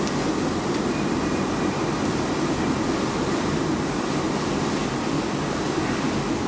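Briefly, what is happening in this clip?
Steady, loud rumble and hiss of a fire engine's pump running while a firefighter's hose stream sprays water onto a burning pickup truck. The noise runs unbroken, with no sudden events.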